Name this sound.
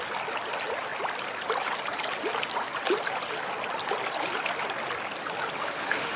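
stream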